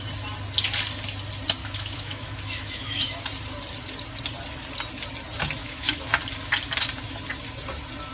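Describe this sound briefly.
Pork steaks frying in oil in a nonstick pan.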